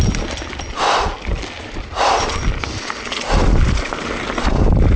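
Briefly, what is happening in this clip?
Mountain bike ride on a dirt singletrack heard close to a body-mounted camera.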